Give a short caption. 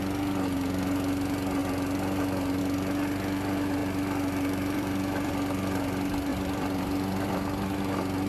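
PLOW PH-GC530 self-propelled lawn mower's Yamaha vertical-shaft engine running at a steady, unchanging speed while mowing grass.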